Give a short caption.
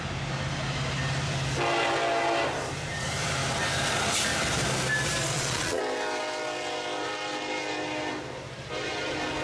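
Norfolk Southern diesel locomotive passing close by, sounding its air horn in several blasts.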